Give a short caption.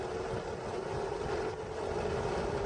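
1996 Acura NSX's stock 3.0-litre V6 engine running hard on track, heard from inside the cabin over steady road and wind noise.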